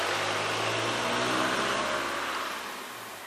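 A car passing close by on the road. Its engine hum and tyre noise swell to a peak about halfway through, then fade away.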